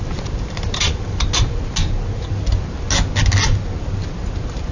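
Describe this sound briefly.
Handling of small metal model-engine parts with gloved hands: scattered light metallic clicks and taps while tiny screws are driven in with a small driver.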